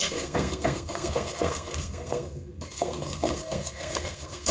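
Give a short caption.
Small wire whisk stirring thickened custard in a stainless steel pot, its wires tapping and scraping against the pot's sides and bottom in quick, irregular light clicks.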